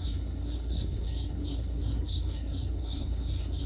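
VW Caddy's engine idling steadily, heard from inside the cabin, with a bird chirping repeatedly outside: short falling chirps, about three a second.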